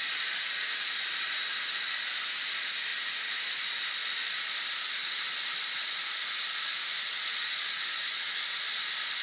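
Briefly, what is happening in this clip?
Pressurised gas, the CO2 of a rocket cold-flow test rig, rushing out in a loud, steady, high hiss with a whistling edge, while the rig's tank pressure bleeds down.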